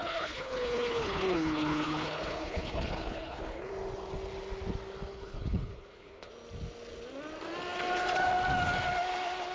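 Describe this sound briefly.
Traxxas M41 RC speed boat's brushless electric drive whining as it runs on a 4S battery.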